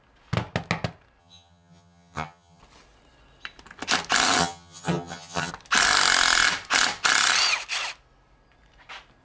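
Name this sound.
impact driver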